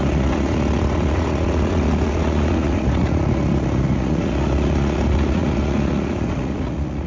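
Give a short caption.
Steady engine and road noise from riding in an open-sided vehicle.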